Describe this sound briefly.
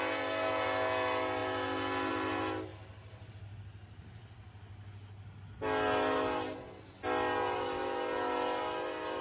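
BNSF freight diesel locomotive's multi-chime air horn.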